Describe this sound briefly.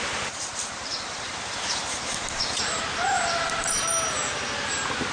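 Birds calling.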